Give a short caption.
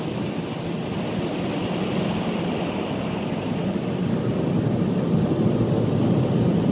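Car wash machinery running.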